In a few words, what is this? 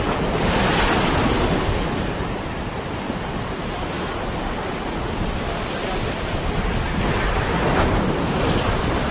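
ocean waves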